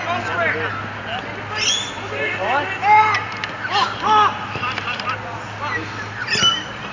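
Distant shouts and calls from footballers on an Australian rules football field, several short high calls rising out of the background.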